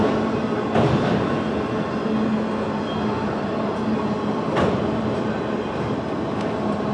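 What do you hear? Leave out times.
Freight train of autorack cars rolling past: a steady rumble and rattle of wheels on the rails, with a few sharp knocks scattered through it.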